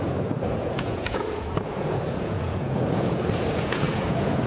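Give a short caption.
Skateboard wheels rolling over the surface of a wooden bowl, a steady low rumble, with several sharp clacks of the board and trucks.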